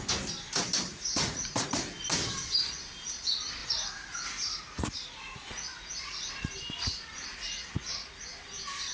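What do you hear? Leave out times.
Small caged parrots, masked lovebirds and conures, chirping and twittering in a steady stream of short high chirps.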